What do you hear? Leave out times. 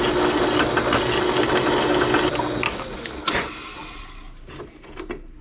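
A few sharp knocks.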